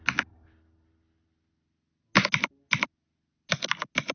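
Keys being typed on a computer keyboard: a single keystroke, then two quick runs of clicks, about two and about four seconds in.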